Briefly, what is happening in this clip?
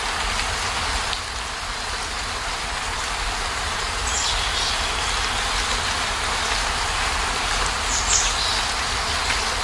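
Steady heavy rain, an even hiss of falling water with a low rumble underneath.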